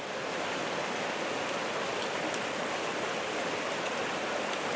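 Rushing mountain creek: a steady, even rush of flowing water over rocks.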